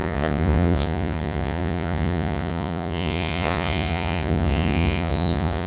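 Small boat's outboard motor running steadily, with a splash partway through as a crayfish hoop net is thrown out on its rope and hits the water.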